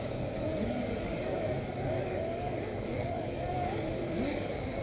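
Several 1/8-scale nitro RC buggy engines running around the track together as a high buzzing, their pitch rising and falling as they accelerate and back off.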